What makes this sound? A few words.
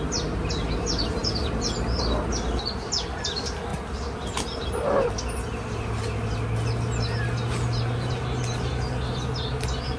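bird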